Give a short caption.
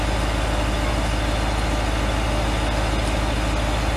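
Diesel railcars running in a station.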